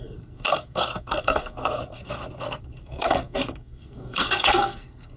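Scissors cutting through a thin plastic tray: a series of sharp, irregular snips and crunches, the loudest a little past four seconds in.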